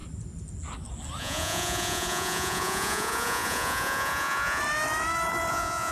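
Motor and propeller of a small remote-control model airplane spooling up for its takeoff run: a whine that rises in pitch from about a second in, then holds steady at full throttle.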